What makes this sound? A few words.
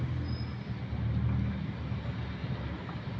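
hand tools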